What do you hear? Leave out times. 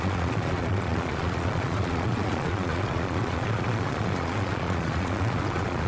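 Flowing water.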